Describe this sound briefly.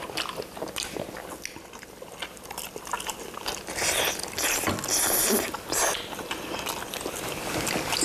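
People biting into and chewing sauce-glazed roast chicken legs.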